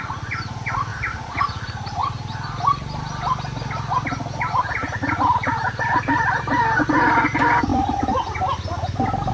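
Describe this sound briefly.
White-breasted waterhen calling.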